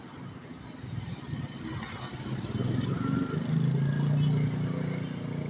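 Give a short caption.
Heavy street traffic of motorbikes and minibuses with engines running.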